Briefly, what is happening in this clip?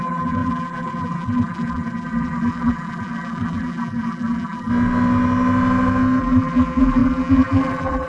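2009 Honda CBR1000RR's inline-four engine under hard acceleration at very high road speed.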